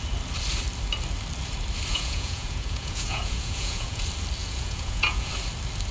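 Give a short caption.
Small egg omelettes frying in oil on a flat cooking plate: a steady sizzle with scattered small pops and crackles.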